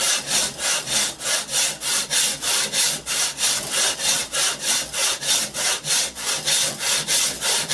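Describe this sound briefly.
Fine-toothed frame saw cutting into a block of reddish hardwood in quick, even back-and-forth strokes.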